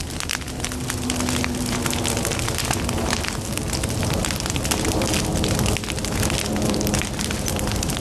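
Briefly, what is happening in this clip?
A grass-and-forb fire crackling and popping through dry standing goldenrod and prairie grasses during a prescribed burn. The quick, irregular snaps go on without a break over a steady low rush.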